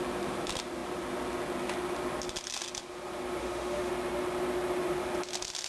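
Three short bursts of rustling, scraping handling noise, about a second in, around three seconds in and near the end, over a steady hum with a single tone.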